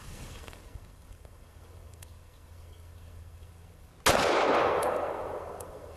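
A single 9mm pistol shot from a Lone Wolf Arms Dusk 19 firing Fort Scott Munitions 115-grain turned-copper rounds, about halfway through, its echo dying away over about two seconds. A short sharp tick follows near the end.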